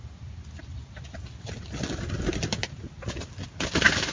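Wild junglefowl moving about in dry leaf litter by a brush trap: rustling and scratching that grows busier about two seconds in, with soft low calls.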